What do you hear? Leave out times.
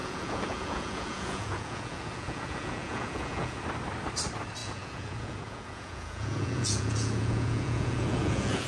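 A motor vehicle's engine running and road noise while riding along a road.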